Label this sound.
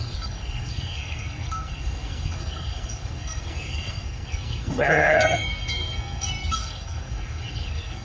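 sheep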